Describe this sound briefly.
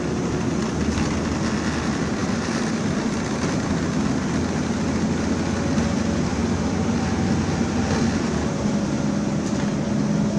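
Interior sound of a MAN 18.240 Enviro 300 single-deck bus under way: its six-cylinder diesel engine running steadily, its note shifting now and then with road speed, over road noise and clicking body rattles.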